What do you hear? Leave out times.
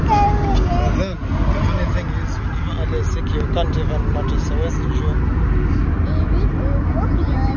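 Steady low road and engine rumble of a car driving, heard from inside the cabin.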